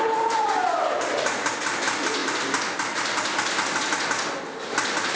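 Airsoft guns firing: a fast rattle of sharp clicks, with one louder crack about five seconds in.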